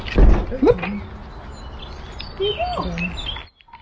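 A single heavy thump about half a second in, followed by short voice sounds over a faint outdoor background; the sound cuts out abruptly shortly before the end.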